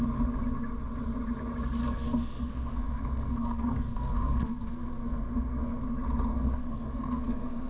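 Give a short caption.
1957 Morris Minor's small four-cylinder A-series engine running steadily while driving, heard from inside the cabin: an even drone over low road rumble.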